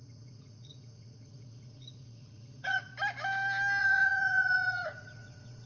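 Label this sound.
rooster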